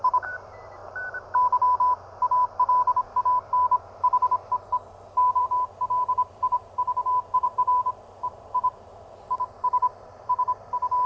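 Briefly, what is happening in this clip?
Morse code (CW) from a pocket uSDR/uSDX-clone HF transceiver's speaker: a tone of about 1 kHz keyed on and off in dots and dashes over the radio's steady receiver hiss.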